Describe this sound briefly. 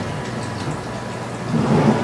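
Microwave oven door handled: a few light clicks, some rattling.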